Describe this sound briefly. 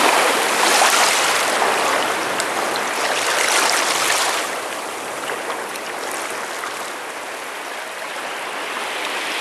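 Ocean surf breaking and washing up a beach, a steady rush of water that swells and eases in long surges.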